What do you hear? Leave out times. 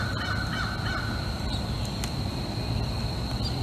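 Birds calling.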